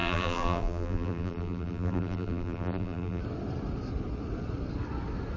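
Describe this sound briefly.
Busy city street ambience.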